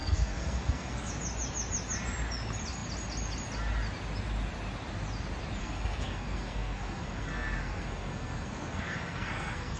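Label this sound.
crow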